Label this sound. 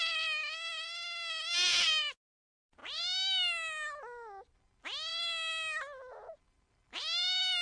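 cat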